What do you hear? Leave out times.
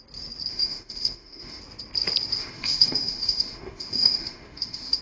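Two small bells on a rope cat toy jingling in irregular bursts as the toy is flicked about, with a few sharp knocks.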